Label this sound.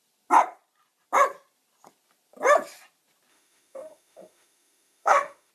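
dog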